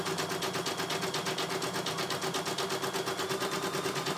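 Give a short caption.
CNY E900 computerized embroidery machine stitching a design: rapid, steady needle clatter over a motor hum.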